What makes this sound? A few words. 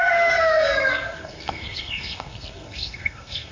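fowl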